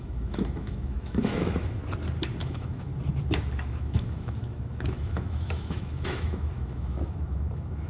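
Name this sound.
footsteps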